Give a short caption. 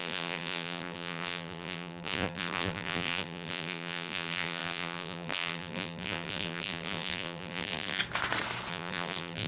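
Paper banknotes (a stack of US $50 and $20 bills) being handled: crisp crinkling and rustling.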